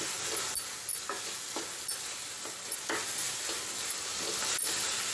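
Wooden spatula stirring and scraping an onion-tomato masala in a nonstick kadai while it sizzles, with a few sharp taps of the spatula against the pan. The ground spice powder is being fried into the masala.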